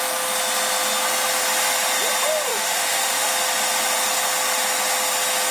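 Wet/dry shop vacuum running steadily, a steady motor whine over a loud rush of air, as its hose sucks live bees off a statue into the canister. The pitch briefly rises and falls about two and a half seconds in.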